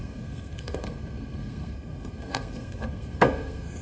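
Scattered sharp plastic clicks and taps from handling a supraglottic airway tube and its cuff syringes in a mannequin's mouth. The loudest click comes about three and a half seconds in.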